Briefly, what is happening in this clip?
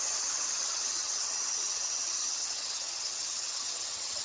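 A steady, high-pitched chorus of cicadas buzzing without a break.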